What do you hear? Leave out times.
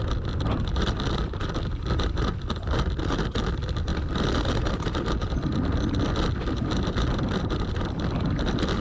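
MSUB bike riding over rocky dirt singletrack, heard through its handlebar-mounted camera: continuous rattling and jolting over the rocks with a low rumble and wind on the microphone, and a steady high whine running through it.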